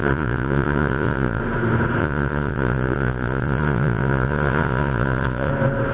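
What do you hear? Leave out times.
Onboard sound of a car being driven on a race circuit: a steady engine note under constant road and wind noise.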